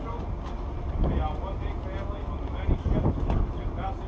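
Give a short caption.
A man's voice speaking at a distance, hard to make out under a steady low rumble from wind and the ship's machinery on an open deck at sea.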